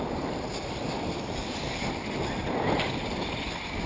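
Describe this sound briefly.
Wind buffeting the microphone.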